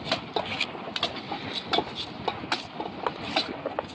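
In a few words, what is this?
knocking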